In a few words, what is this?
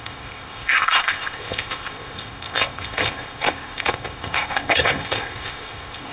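spoon and bowl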